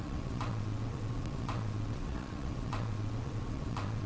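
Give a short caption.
Regular ticking, like a clock in the room.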